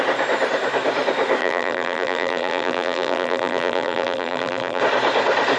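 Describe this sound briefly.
LNWR Coal Tank 0-6-2T steam locomotive hauling a train, its rapid exhaust beats growing steadily louder as it approaches.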